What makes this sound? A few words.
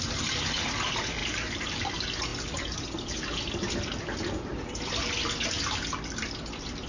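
water pouring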